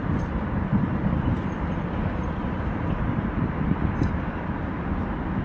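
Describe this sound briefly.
Steady low rumble of road traffic crossing a highway bridge, mixed with wind buffeting the smartphone's microphone.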